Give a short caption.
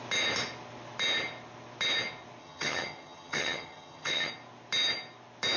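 Hand hammer forging a red-hot steel ball peen hammer head held in tongs on an anvil: a few light taps.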